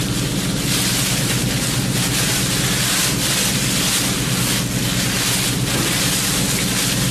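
A thin plastic carryout bag being rummaged through and crinkled close up: a loud, continuous rustle with irregular crackling surges, over a steady low hum.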